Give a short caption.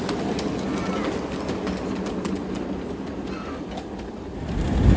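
A heavy diesel locomotive engine running with a deep, steady rumble as a standard-gauge heritage train moves along the platform.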